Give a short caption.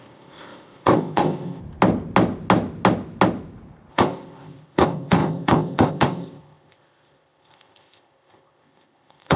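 Hammer blows on the wooden board siding of a chicken coop, fastening poultry netting to the wall.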